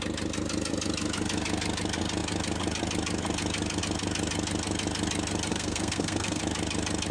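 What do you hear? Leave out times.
Ford 8N tractor's four-cylinder flathead engine running steadily at idle, with a fast, even pulsing. The pulsing comes from an exhaust leak at the manifold.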